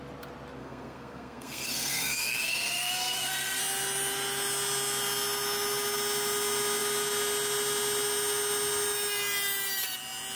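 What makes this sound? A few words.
grinder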